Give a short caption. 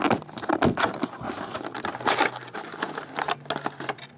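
Foil-wrapped hockey card packs and their box being opened by hand: irregular crinkling and tearing of the wrappers, with cards handled between.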